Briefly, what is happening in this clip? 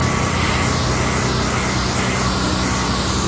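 Pressure washer running steadily, the engine's hum under the hiss of the high-pressure water spray.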